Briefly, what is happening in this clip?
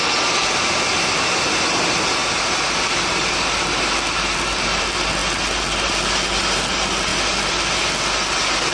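Steady wind rush and road noise of a motorcycle at about 80 km/h, heard through a helmet-mounted camera. Beneath it, the Honda ST1300 Pan European's V4 engine runs faintly.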